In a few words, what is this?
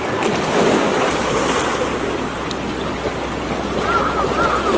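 waves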